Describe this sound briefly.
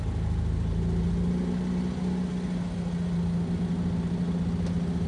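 Off-road dune buggy engine running at a fairly steady speed, with a low rumble beneath its hum.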